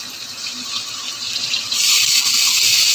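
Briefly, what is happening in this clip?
Food sizzling on a cast-iron grill pan, with a few knocks of a utensil on the pan.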